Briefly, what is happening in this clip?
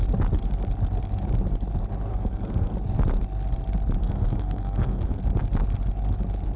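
ATV engine running steadily as the ATV drives through deep water on a flooded trail: a low rumble with a steady high whine over it, and frequent short splashes and knocks.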